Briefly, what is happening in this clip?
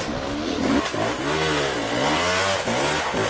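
Off-road dirt bike engine revving up and down over and over as the throttle is worked in short bursts, with knocks mixed in.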